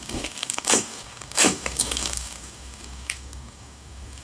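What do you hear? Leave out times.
Hand-mixed glossy slime squished and kneaded.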